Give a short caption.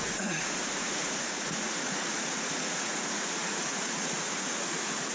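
Rushing river rapids.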